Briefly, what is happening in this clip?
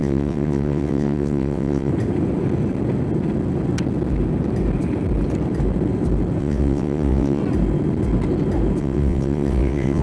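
Steady rush of engine and airflow noise inside the cabin of a Boeing 787-8 on final approach.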